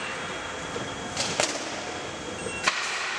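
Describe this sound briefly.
Busy warehouse floor.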